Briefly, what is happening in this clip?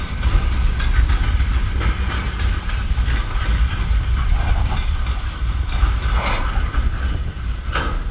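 Freight wagons of a mixed goods train rolling past: a steady rumble of steel wheels on the rails, with a few brief sharp metallic noises standing out.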